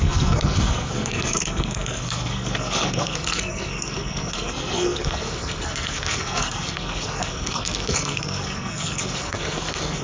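Handling sounds from hands assembling burgers: scattered rustles and small clicks from buns, plates and wrappers, with one sharp click near the end.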